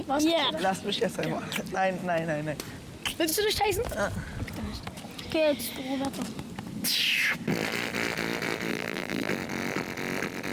Wollankstraße, Soldiner Kiez, Wedding, Berlin - Wollankstraße 57A-D, Berlin - Beatbox battle by Toni and Roberto
Wollankstraße 57A-D, Berlin - 'Beatbox Battle' von Toni und Roberto.
Mitten in der Aufnahme wurde ich von Roberto, Toni und Tyson aufgegabelt, drei Jungs aus der Nachbarschaft. Wie sich herausstellte, waren zumindest zwei von ihnen äußerst talenierte Beatbox Artists, die sich angesichts des Mikrophons sofort in einen 'Beatbox Battle' stürzten.
Wollankstraße 57A-D, Berlin - Beatbox battle by Toni and Roberto.
In the course of recording I was interrupted by Roberto, Toni and Tyson, three teenagers from the neigbourhood. Two of them turned out to be astonishingly skilled beat box artists who immediately engaged in a 'beatbox battle'.
[Hi-MD-recorder Sony MZ-NH900 with external microphone Beyerdynamic MCE 82]